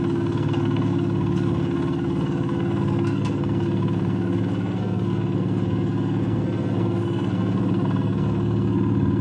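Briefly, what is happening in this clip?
Small walk-behind double-drum road roller compacting fresh asphalt, its engine running steadily.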